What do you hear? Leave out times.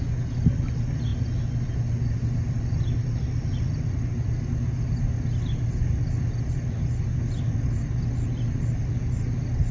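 Dusk outdoor ambience: a steady low rumble, with insects chirping faintly high above it in an even rhythm.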